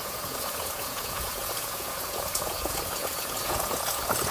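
Spring water running and splashing steadily from a mountain water source.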